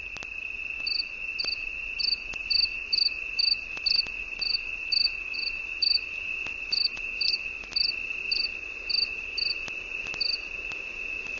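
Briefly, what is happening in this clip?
Insects singing: one steady, unbroken high trill.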